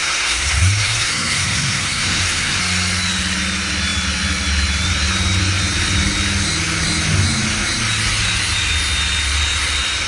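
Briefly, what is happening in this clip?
Handheld power tool, like a drill or grinder, running continuously while cleaning the cylinder heads of a 5.3 L V8; its pitch wavers and dips as the load changes.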